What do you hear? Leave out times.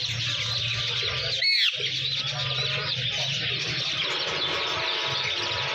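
Dense, continuous chirping of many small birds.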